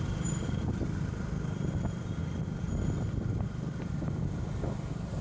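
Steady low rumble of a moving road vehicle, engine and road noise heard from on board.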